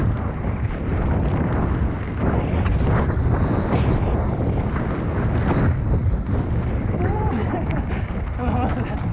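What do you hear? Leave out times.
Wind buffeting the microphone over a steady low rumble during a mountain-bike ride, with faint voices in the mix.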